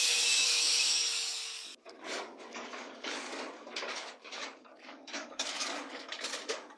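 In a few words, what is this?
angle grinder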